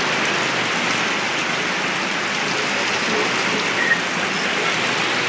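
Heavy rain pouring down onto a flooded street, a steady, even hiss of rain hitting standing water.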